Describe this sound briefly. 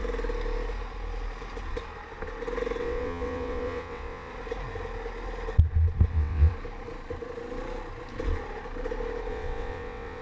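Dirt bike engine running under way.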